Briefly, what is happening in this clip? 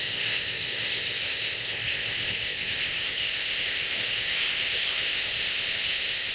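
Summer-night chorus of insects and frogs: a dense, steady, high-pitched insect drone.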